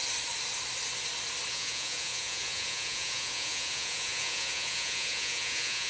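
Red wine poured into a hot Dutch oven, sizzling and hissing steadily as it hits the hot pan and flashes to steam: deglazing the browned bits left from searing the roast.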